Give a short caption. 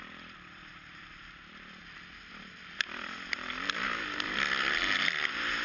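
Dirt bike engine revving up and falling back again and again as the rider accelerates and shifts around a motocross track, heard from a helmet camera with wind rushing over the microphone. A few sharp knocks come through from bumps and landings.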